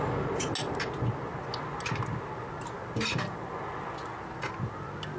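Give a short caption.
Metal ladle clinking and tapping against a stainless steel pot and glass jars as thick strawberry jam is spooned into the jars: light, irregular clicks, a dozen or so.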